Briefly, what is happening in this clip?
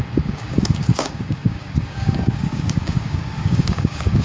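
Hands handling and picking at a taped cardboard shipping box, with a few sharp taps or clicks, over a constant low rumble.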